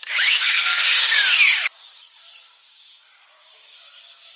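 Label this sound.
circular saw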